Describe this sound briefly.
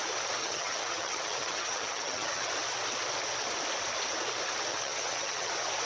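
Shallow, rocky creek running steadily over stones.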